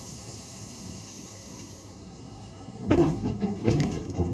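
A steady hiss that fades over the first couple of seconds, then two heavy metal clunks less than a second apart: the automatic coupler of a VL10 electric locomotive engaging the passenger car's coupler.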